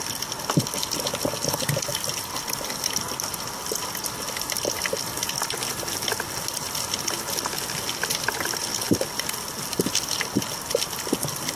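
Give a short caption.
Underwater reef ambience picked up by a compact camera held underwater.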